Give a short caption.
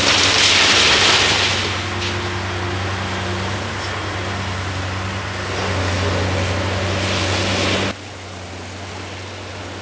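Heavy diesel engines of a Cat 395 excavator and a Cat 775G haul truck running steadily.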